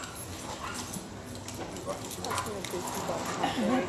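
A dog whining in short, high, wavering calls, starting about halfway through and growing more frequent toward the end, with people talking in the background.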